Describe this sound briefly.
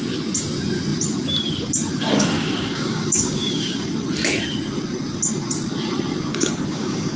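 Small birds chirping.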